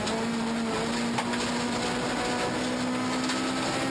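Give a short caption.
Ford Fiesta S2000 rally car's naturally aspirated 2.0-litre four-cylinder engine heard from inside the cabin, held high in the revs at full stage pace on gravel.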